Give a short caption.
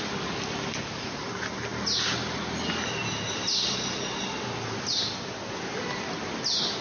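A bird calling.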